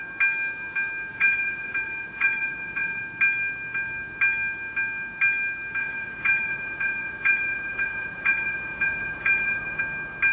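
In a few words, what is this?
crossing bell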